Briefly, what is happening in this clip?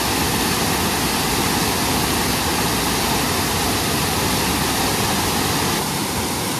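Waterfall cascading down rock ledges.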